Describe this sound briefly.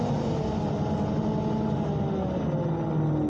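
Natural-gas engine of a MAN NL313 Lion's City CNG city bus heard from inside the cabin.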